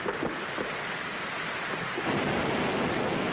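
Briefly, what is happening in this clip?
Floodwater bursting into a coal mine.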